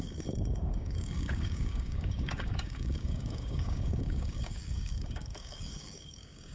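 Wind buffeting the microphone with a heavy low rumble, over the light mechanical clicking whir of a spinning fishing reel being cranked.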